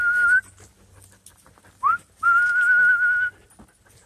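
A person whistling to call puppies. A held note ends just after the start. About two seconds in comes another call: a short rising flick, then a steady note with a slight waver lasting about a second.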